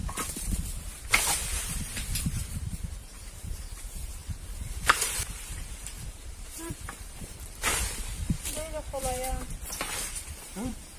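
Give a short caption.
Walnuts falling from a walnut tree as its branches are shaken, landing with irregular knocks and thuds in the grass and leaves, over a low rumble.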